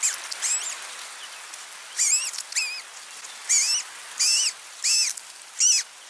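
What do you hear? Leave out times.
Osprey chirping.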